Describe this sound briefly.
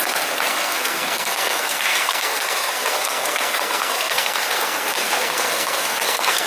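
Light rain falling on a small pond and its water plants: a steady patter with many separate drops ticking on the water and leaves.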